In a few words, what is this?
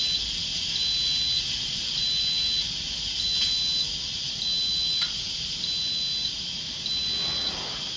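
pressure cooker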